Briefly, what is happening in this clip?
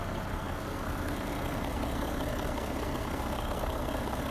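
Caterpillar 3406B inline-six turbodiesel truck engine idling steadily.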